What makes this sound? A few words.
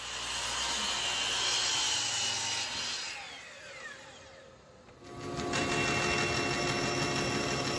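bandsaw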